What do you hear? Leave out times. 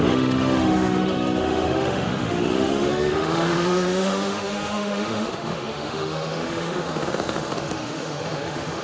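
Motorcycle engines running inside the wooden drum of a well-of-death motordrome. They idle with a fast, even beat.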